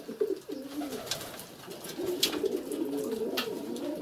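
Domestic pigeons cooing, several wavering coos overlapping, almost continuous in the second half.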